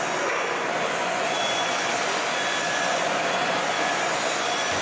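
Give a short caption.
Ficep Gemini HD CNC plasma cutting machine running with a loud, steady hiss and hum.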